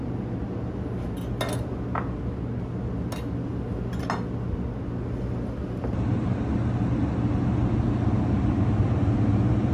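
Dishes and a glass bowl clinking a few times as they are handled on the kitchen counter, four short sharp clinks over a steady low hum. About five and a half seconds in, the clinks stop and the steady background noise gets louder.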